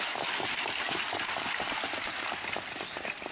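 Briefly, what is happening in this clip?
Hoofbeats of two harness horses pulling training carts on a sand track.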